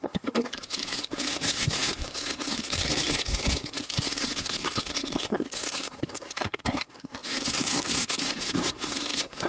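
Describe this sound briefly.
Brushing and spraying on the greasy crankcase of a Kohler Magnum M18 engine: a rasping scrub with many short strokes as grime is cleaned off. It comes in several short clips joined with abrupt breaks.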